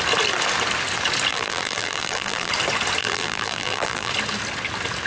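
Water running from an outdoor standpipe tap in a thin stream and splashing onto the ground: a steady, quiet trickle with small scattered splashes.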